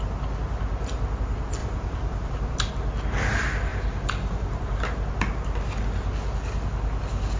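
A person slurping noodles in soup and chewing, with a handful of sharp clicks of fork and spoon or lips, and a longer slurp a little after two and a half seconds in. A steady low hum runs underneath.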